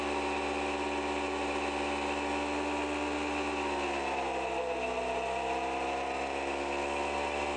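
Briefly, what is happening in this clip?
Kawasaki ER-5's parallel-twin engine held at high, steady revs during a burnout, with the rear tyre spinning.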